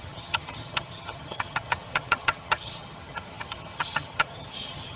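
Irregular light clicks and ticks, some with a short ringing tone, over a low steady hum.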